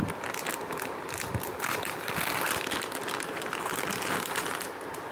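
Clear plastic jewellery pouches crinkling as they are handled, in irregular bursts of crackles, loudest about one and a half seconds in.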